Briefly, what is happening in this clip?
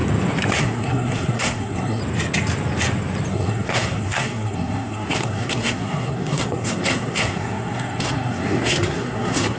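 Shovel and hoe digging wet river sand and loading it into a pickup bed.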